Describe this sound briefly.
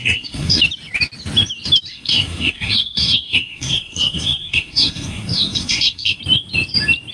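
Wild songbirds chirping and singing, many short high calls and trills overlapping without pause.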